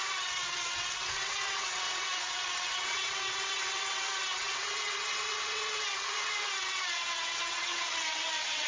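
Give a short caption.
Handheld electric rotary grinder with a carving bit running steadily and grinding into a Premna microphylla trunk: a high motor whine over the rasp of wood being cut away.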